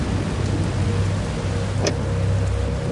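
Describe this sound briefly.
Steady rain falling.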